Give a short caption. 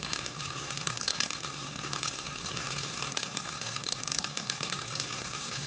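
Electric arc welding on a steel trailer hitch: the arc's steady crackling sizzle, full of fine pops, over a steady low hum.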